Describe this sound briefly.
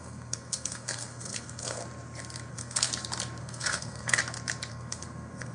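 Plastic wrapper of a trading-card pack crinkling and tearing as it is opened and handled.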